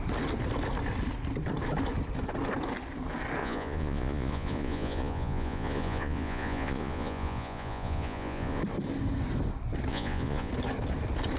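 Transition Sentinel mountain bike ridden down a trail: a steady rush of wind on the microphone and tyre noise, with frequent clicks and clatters from the bike over rough ground.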